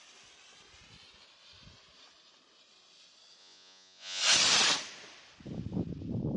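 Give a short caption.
Herlat 'Ballrakete' shell rocket (68 g net explosive mass).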